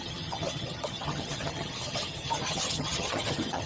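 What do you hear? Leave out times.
Water lapping and slapping against a small boat's hull: irregular light ticks and slaps.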